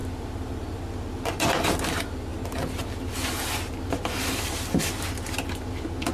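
Hands handling a cardboard shipping box: a few knocks and rustles about one and a half seconds in, a longer scraping rasp of cardboard a little past three seconds, and a quick cluster of taps and knocks near the end.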